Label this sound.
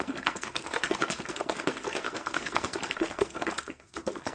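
paint jar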